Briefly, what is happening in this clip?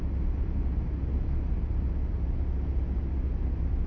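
Royal Enfield 650 parallel-twin motorcycle engine running steadily at highway cruising speed, with wind rushing over the microphone.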